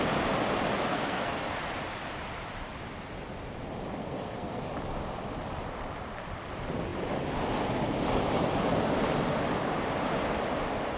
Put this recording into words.
At the beach, Sound of the waves, Near the waves, Zoom H2n MS+XY